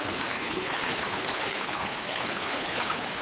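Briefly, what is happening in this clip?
Heavy rain falling steadily on roofs, concrete and floodwater.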